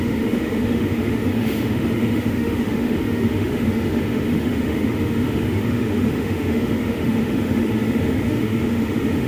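Steady low hum of an idling vehicle engine, running evenly without change.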